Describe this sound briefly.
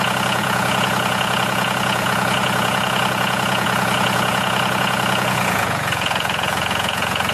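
Steady whirring hum of a homemade toy tractor's small corded electric motor running, in two stretches split by a cut.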